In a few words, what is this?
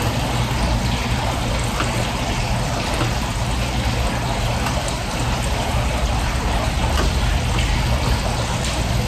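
ambient noise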